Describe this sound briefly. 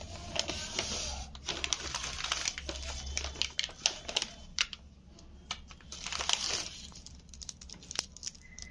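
Plastic and foil candy wrappers crinkling and rustling in irregular bursts as hands pick up and handle wrapped chocolate bars and sweets.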